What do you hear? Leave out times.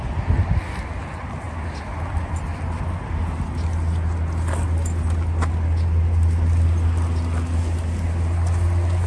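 Highway traffic running steadily.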